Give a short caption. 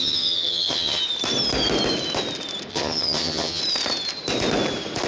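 Fireworks display: aerial shells bursting in quick succession with bangs and crackling.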